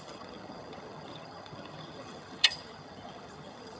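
Low steady background noise with one sharp click about two and a half seconds in.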